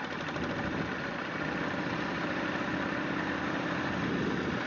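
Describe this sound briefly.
Two-wheel walking tractor's single-cylinder diesel engine running steadily while it hauls a loaded trailer, the pitch wavering slightly up and down.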